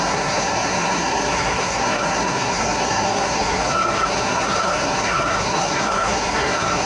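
A heavy machine's engine running steadily under a vehicle backup alarm, which starts beeping about halfway in and then repeats short beeps a little under two a second.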